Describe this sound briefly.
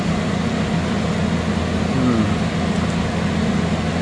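A steady low mechanical hum that keeps an even level throughout, with no knocks or changes.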